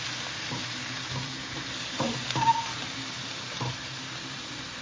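Pork and vegetables sizzling in a wok as they are stir-fried until just cooked, a metal wok ladle stirring and scraping through them. The ladle knocks against the wok a few times between about two and four seconds in, once with a short metallic ring.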